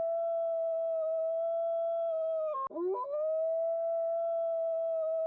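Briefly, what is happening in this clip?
A wolf howling: long held notes, each opening with a quick rise in pitch.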